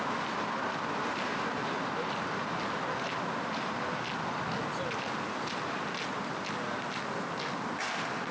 Sales Canal
Canal, boats, pedestrians, bicycles.
22 September, ~14:00